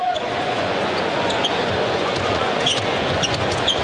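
Live basketball game sound: steady arena crowd noise with sneakers squeaking on the hardwood court several times and a basketball being dribbled. It fades in from silence at the start.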